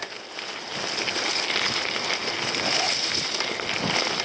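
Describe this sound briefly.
Mountain bike rolling down a dirt singletrack covered in dry leaves and stones: tyres crackling over the leaves and gravel, with clicks and rattles from the bike.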